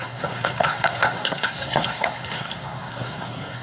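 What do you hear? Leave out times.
Wooden spatula stirring and scraping a thick mashed potato and white sauce mixture in a stainless steel pot, with many light knocks and scrapes against the metal.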